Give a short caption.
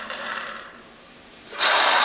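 Food-preparation handling sounds: utensils and dishes knocking, clinking and scraping. There are two short rustling bursts.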